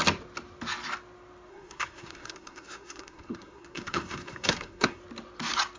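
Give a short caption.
Plastic ink cartridges clicking and knocking as they are handled and pushed into the cartridge slots of a Ricoh SG3110DNW printer, in irregular clusters of sharp clicks, over a faint steady hum.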